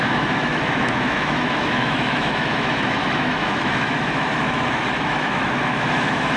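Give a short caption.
Diesel locomotives idling in an engine yard, a steady drone without much bass.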